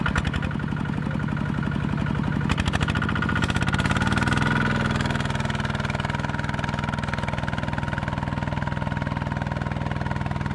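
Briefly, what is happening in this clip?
A two-wheel walking tractor's single-cylinder diesel engine pulling a loaded trailer through mud.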